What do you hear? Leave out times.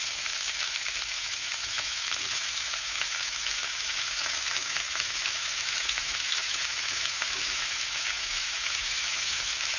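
Lechon rolls shallow-frying in hot oil in a nonstick pan: a steady sizzling hiss of oil with fine crackling pops.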